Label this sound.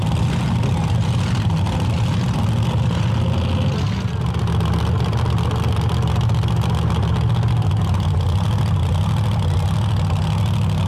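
truck engine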